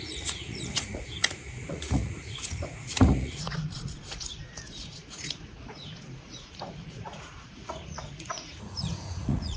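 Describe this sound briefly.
Chickens clucking.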